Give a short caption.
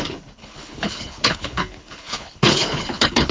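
Knocks and clatter of ice-fishing gear and plastic being handled inside a fabric ice shelter.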